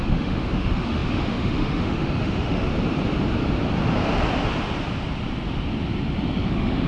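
Ocean surf breaking and washing up a sand beach in a steady rush, with wind buffeting the microphone.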